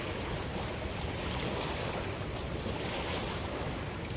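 Steady rush of fast, choppy river water mixed with wind buffeting the microphone.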